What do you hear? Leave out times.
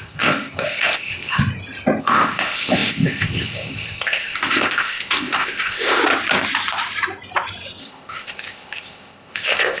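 Hard plastic parts of an R for Rabbit Chocolate Ride stroller knocking and clicking as the front wheel unit is handled and fitted to the frame.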